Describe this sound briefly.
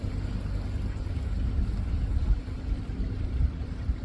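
Pickup truck engine running.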